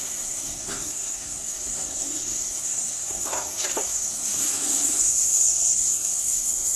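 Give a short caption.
Steady high hiss of a cordless butane soldering iron, running as wires are soldered to a DIN connector.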